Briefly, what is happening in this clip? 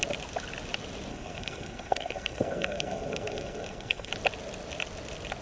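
Underwater ambience heard through a submerged camera.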